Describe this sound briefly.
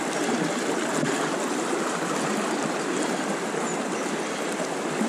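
Steady rush of the river's current riffling over a rocky bed around a wading angler.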